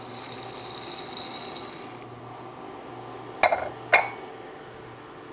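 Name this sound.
boiling water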